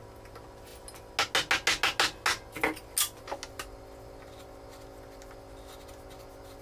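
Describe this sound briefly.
A steel chisel paring wood inside the throat of a wooden hand plane: crisp cutting clicks, a few on their own and two quick runs of loud clicks.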